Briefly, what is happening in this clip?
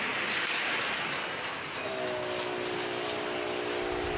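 City street traffic.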